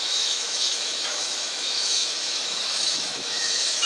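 Steady wash of distant city noise heard from high above the street. About three and a half seconds in, a brief ringing of several high steady tones starts abruptly and stops under a second later.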